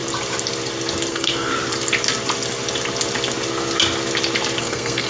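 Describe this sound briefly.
Breaded ravioli deep-frying in a pot of hot oil: a steady sizzle with scattered sharp crackles and pops.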